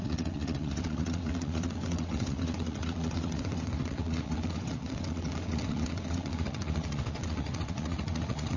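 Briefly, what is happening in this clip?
Sand drag race truck engines idling with a rough, uneven beat.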